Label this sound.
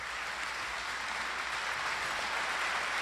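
applause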